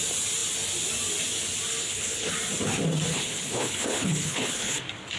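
Steady hiss of rain falling, muffled suddenly about five seconds in. A few dull thumps in the second half.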